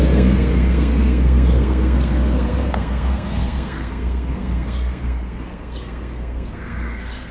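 Outdoor low rumble that gradually fades away, with a few faint short high chirps.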